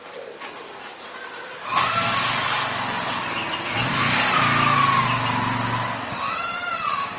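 A motor vehicle's engine running past for several seconds, coming in suddenly about one and a half seconds in, with a whine that slowly falls in pitch. A short, high, arching call rings out near the end.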